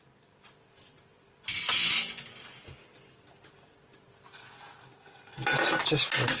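Kitchen handling noise: a short scrape about one and a half seconds in, then near the end a burst of clinks and knocks as a plate tips a cooked pizza into the empty nonstick bowl of a multi cooker.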